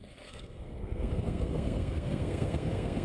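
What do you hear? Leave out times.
Freefall wind rushing over a helmet camera's microphone during a BASE jump from a cliff.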